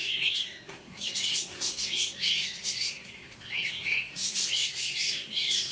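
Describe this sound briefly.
A group of caged budgerigars chattering: many quick, overlapping chirps and squawks with no break.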